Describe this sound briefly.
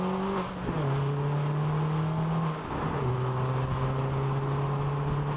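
Mini Cooper JCW R56's turbocharged 1.6-litre four-cylinder, heard from inside the cabin, accelerating hard through two upshifts: the pitch climbs.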